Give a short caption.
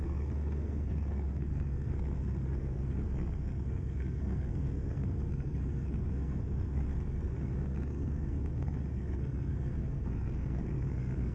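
A 2008 Kawasaki Z750's inline-four engine running steadily while the bike is ridden, its pitch drifting slowly up and down, under a constant rush of wind noise.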